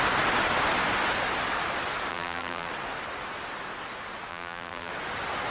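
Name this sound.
rushing noise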